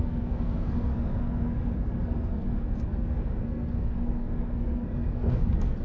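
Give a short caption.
Scania R500 truck driving on a highway, heard from inside the cab: the diesel engine and tyres make a steady low drone with a constant hum.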